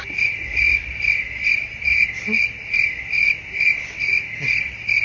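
Cricket chirping in a steady rhythm, a little over two high chirps a second, over a low hum.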